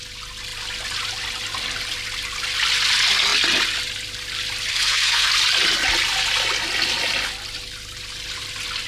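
Water spraying from a garden hose onto leafy shrubs: a steady hiss of spray that swells louder twice, about two and a half seconds in and again around four and a half to six and a half seconds in.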